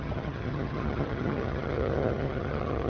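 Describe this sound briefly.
Motorcycle engine running under way, its pitch rising and falling with the throttle, mixed with wind and road noise.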